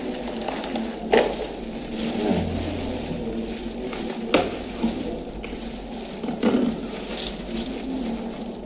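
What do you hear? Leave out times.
Thin disposable plastic gloves crinkling as hands handle a plastic toner bottle, over a steady hiss, with a few sharp knocks of plastic scattered through.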